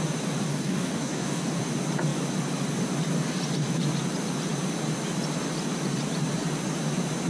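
Steady outdoor background noise with a faint, steady high-pitched tone above it, and a single faint click about two seconds in.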